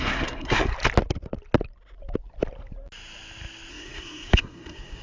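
Water bubbling and splashing with scattered knocks, underwater around the microphone. About two and a half seconds in it changes abruptly to a steady rush of river water, with one sharp click near the end.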